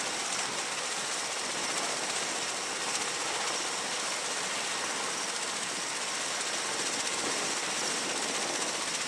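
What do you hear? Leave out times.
MV-22 Osprey tiltrotors running on and over a carrier deck: a steady rotor and engine rush.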